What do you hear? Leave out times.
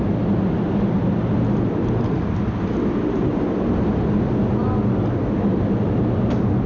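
A steady low mechanical hum made of several held tones.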